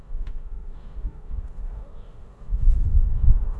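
Plastic row-cover film rustling as it is lifted off the hoops of a raised garden bed, over a low rumble that is loudest about two and a half seconds in.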